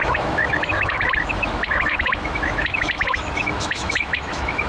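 Quail calling: quick bursts of short, high chirping notes, each burst coming roughly once a second.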